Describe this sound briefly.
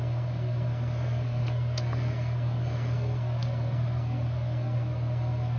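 Steady low mechanical hum running without change.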